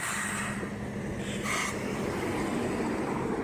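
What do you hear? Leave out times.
Diesel semi truck driving past close by.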